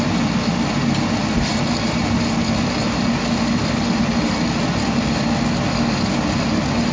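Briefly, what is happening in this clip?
Sonofresco coffee roaster running: a steady whir of its hot-air blower with a low hum while the beans roast.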